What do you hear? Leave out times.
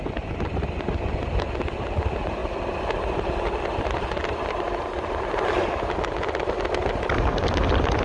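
Steady road and wind noise of a car driving along a paved highway.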